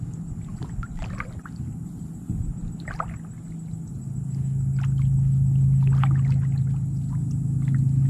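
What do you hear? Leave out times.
Kayak paddling on calm water: paddle blades dipping and dripping, with irregular small splashes.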